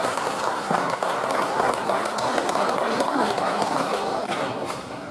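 Audience applause: many hands clapping, starting abruptly and tapering off near the end.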